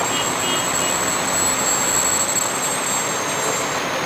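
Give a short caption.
Fire trucks driving slowly past: the engine and tyres of a large modern fire engine going by close, its low engine note wavering up and down as it moves along, with more trucks following behind.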